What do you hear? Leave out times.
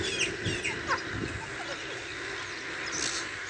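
Grey francolin chicks peeping.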